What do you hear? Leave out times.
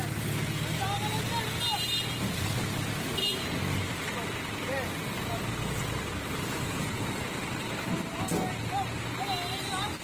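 Street traffic and vehicle engines running steadily, with scattered voices of people talking over it.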